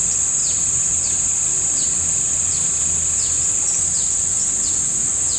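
Steady high-pitched insect drone from a tropical pond edge, with a short falling chirp repeated about every two-thirds of a second and a faint low hum underneath.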